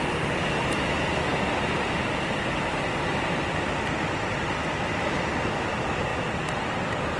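Steady rushing noise of a distant high-speed electric multiple-unit train running along the line toward the station.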